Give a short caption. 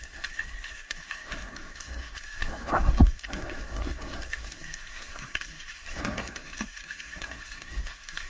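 Underwater ambience over a rocky seabed: a constant crackle of fine clicks with a faint steady high tone.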